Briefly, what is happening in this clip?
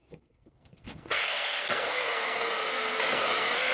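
Hychika CS18D 18 V brushless cordless mini chainsaw cutting through a 4-inch log in three bursts of a steady whine, each stopping abruptly.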